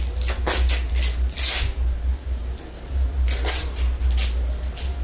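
Dry white cement powder scattered by hand over a wet mortar floor: a series of short, soft hissing swishes, with a steady low hum underneath. It is the dusting step that makes a burnished cement floor.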